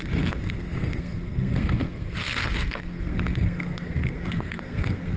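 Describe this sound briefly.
Boat at sea: a steady low engine hum under wind and water noise.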